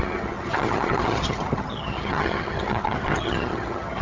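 Meat injector needle worked into a raw chicken's wing in a foil pan: scattered soft clicks and wet squishes, a few at a time.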